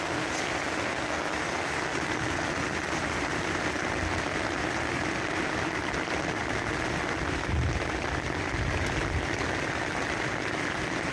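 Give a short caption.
Heavy rain pattering steadily on an umbrella overhead, a dense even hiss of drops.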